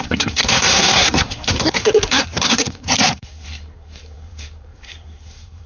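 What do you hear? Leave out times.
A cordless drill spins a drum auger's cable in a shower drain.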